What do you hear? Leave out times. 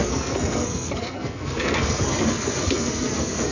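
Automated power-cord assembly machine running: steady mechanical clatter of the conveyor and stations.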